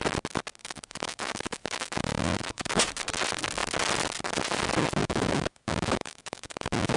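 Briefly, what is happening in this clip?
Loud, crackling driving noise picked up by a car's dash camera, broken by frequent brief cutouts.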